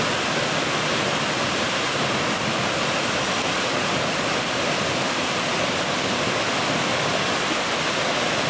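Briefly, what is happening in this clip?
Waterfall pouring down a rock face into a pool: a steady, unbroken rush of falling water.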